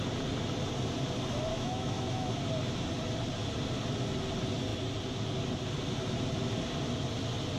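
Steady rush of airflow over a glider's canopy, heard inside the cockpit in flight, with a faint tone that wavers up and down about a second in.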